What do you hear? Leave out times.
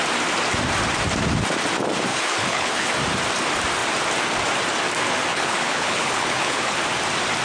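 Heavy rain falling steadily, a dense even hiss of drops.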